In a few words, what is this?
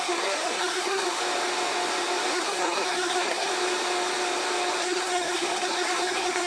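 blender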